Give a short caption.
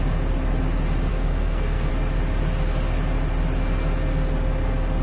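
Volvo EC950E crawler excavator's diesel engine running steadily under load as it digs and swings, with a pitched drone that rises and falls in step with the work.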